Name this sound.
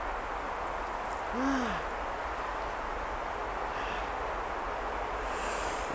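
woman's voice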